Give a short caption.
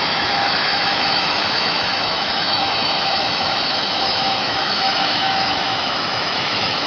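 Four jet engines of a Boeing 747-400 freighter running at taxi power as it taxis.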